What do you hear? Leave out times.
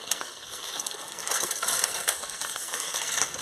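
Bicycle rolling over a dry dirt track: the tyres crunch on grit and loose earth, with scattered clicks and rattles from the bike.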